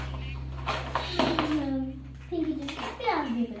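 Children talking quietly while small plastic toys clatter and click as they are rummaged through in a plastic storage bin, over a low steady hum.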